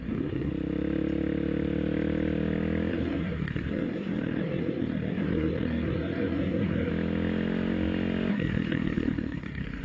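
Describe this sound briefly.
Trail bike engine running under throttle.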